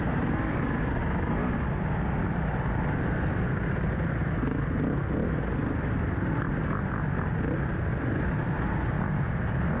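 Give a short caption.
TM 250 dirt bike engine running and revving up and down at low speed, with other dirt bikes running close by.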